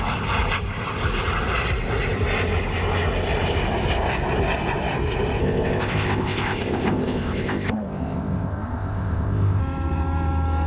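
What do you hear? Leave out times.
Jet noise from Blue Angels F/A-18 Hornets flying past, with abrupt changes where the footage is cut.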